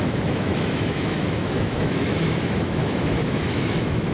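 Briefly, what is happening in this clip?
Florida East Coast Railway mixed freight cars rolling past across a railroad bridge: a steady rumble of wheels on rail with a continuous run of clicks as they pass over rail joints.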